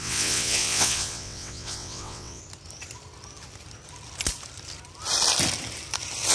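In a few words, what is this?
footsteps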